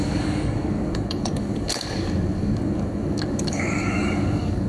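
Metal clicks and clinks of wheel bolts, socket and ratchet as an aluminium wheel spacer is bolted against a tractor's wheel hub, with one sharp metallic clink about two seconds in and a short run of ratchet clicking near four seconds.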